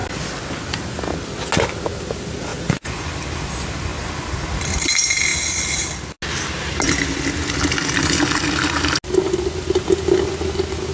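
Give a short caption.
Cookware and dishes clinking and rustling in short bursts while flatbread is handled over a griddle fire.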